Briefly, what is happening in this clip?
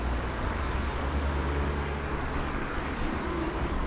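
Road traffic: cars passing on a road close by, as a steady rushing tyre and engine noise.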